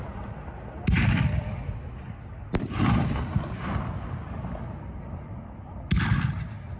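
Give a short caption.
Consumer aerial firework cake firing single shots one after another.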